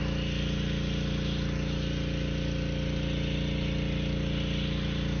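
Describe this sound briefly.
Pressure washer running steadily, its motor and pump humming under the hiss of the high-pressure water jet spraying the car's painted steel body.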